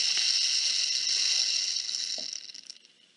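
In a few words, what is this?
rain stick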